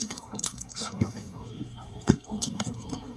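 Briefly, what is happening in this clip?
Chewing and lip-smacking clicks of someone eating rice and fish by hand from a steel plate.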